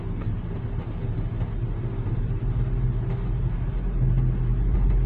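A steady low mechanical hum, like a motor running, that swells slightly about three and a half to four and a half seconds in, with a few faint soft clicks.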